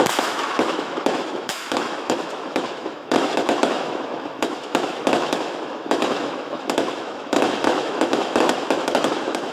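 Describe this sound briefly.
Fireworks display being fired.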